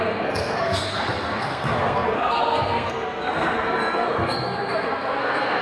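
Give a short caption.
Live sound of an indoor basketball game: players' voices calling out, a basketball bouncing on the hardwood floor and sharp knocks on the court, echoing in a gymnasium.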